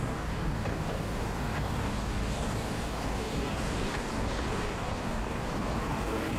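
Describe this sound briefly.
Steady city road traffic at an intersection: cars and a city bus driving past.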